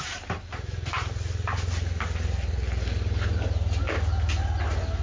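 A low, steady motor rumble that comes in about half a second in and keeps up, with several sharp knocks and taps over it, the loudest about four seconds in.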